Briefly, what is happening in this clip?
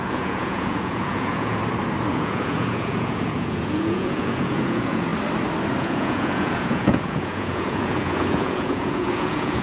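Riding noise from an Inmotion RS electric scooter at speed: steady rushing wind and tyre hiss, with a faint steady hum under it and a couple of small knocks.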